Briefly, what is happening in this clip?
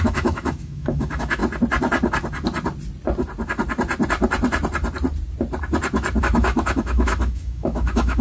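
The coating of a scratch-off lottery ticket being scratched off.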